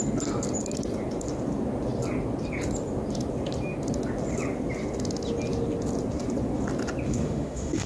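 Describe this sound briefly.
Small birds at a grain-filled feeder tray.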